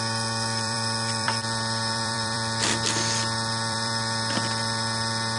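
Electric air compressor running with a steady hum while it inflates a freshly mounted off-road tire through the hose; a short hiss about two and a half seconds in.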